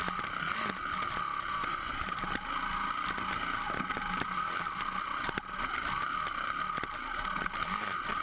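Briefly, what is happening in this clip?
Dirt bike engine running steadily and loud while riding a rough forest trail, picked up by a camera mounted on the bike, with many small knocks and rattles from the bumpy ground.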